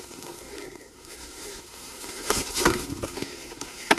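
Handling noise as a freshly landed crucian carp is worked in a mesh landing net: quiet at first, then rustling with several sharp knocks and clicks from a little past halfway.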